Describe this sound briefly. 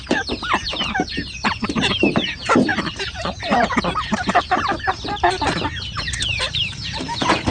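Chickens clucking softly while pecking at a mango held out by hand, with many quick, sharp beak taps.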